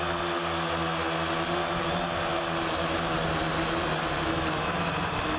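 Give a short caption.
Quadcopter's electric motors and propellers running with a loud, steady buzz.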